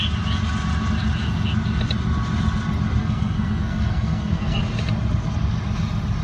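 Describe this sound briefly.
Steady low engine rumble, slowly growing louder.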